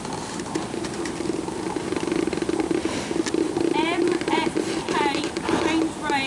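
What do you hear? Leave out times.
Horse trotting on a sand arena surface: soft, scattered hoofbeats over a low steady rumble.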